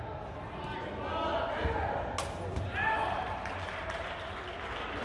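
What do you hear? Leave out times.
Football being kicked on artificial turf in a large indoor hall: a scattering of sharp ball strikes, with players' shouts and calls echoing around them.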